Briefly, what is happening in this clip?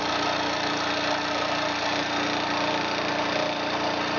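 Benchtop scroll saw running steadily, its blade cutting through plywood.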